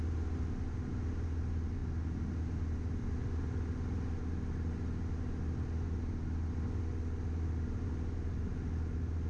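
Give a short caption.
Piper PA-28-161's four-cylinder Lycoming engine and propeller droning steadily at constant power, heard from inside the cabin.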